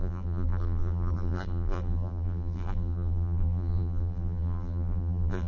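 Mouth sounds of a person eating cucumber salad with instant noodles: noodles slurped in and a mouthful chewed, with scattered short smacks and crunches.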